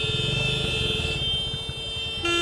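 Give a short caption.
Several vehicle horns honking at different pitches.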